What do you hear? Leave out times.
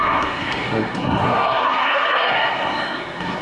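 Women footballers shouting and calling to each other on the pitch during open play, in short high-pitched calls.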